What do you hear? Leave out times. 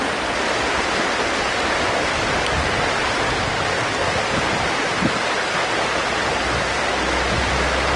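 Steady rushing of a stream.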